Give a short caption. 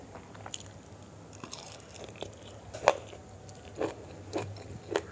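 Close-miked chewing and biting of chicken liver and gizzard curry with rice: an irregular run of wet mouth clicks and smacks, with a few sharper, louder ones.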